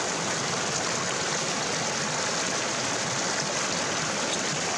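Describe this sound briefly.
Rocky stream rushing and splashing over boulders in small cascades, a steady loud rush.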